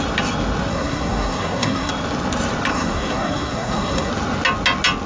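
Metal spatula stirring and scraping scrambled egg on a hot flat iron griddle over a steady sizzle, with a few sharp clacks of the spatula on the iron and three loud ones in quick succession near the end.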